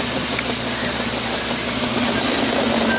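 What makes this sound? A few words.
pickup truck engine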